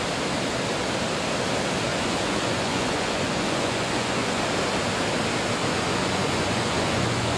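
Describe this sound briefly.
Whitewater rushing through a narrow rock gorge: a steady, even rush of falling, churning river water.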